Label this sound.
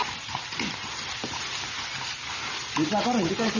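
call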